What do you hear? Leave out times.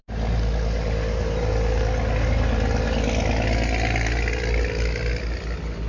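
Scania heavy-haul truck diesel engines running as the trucks manoeuvre.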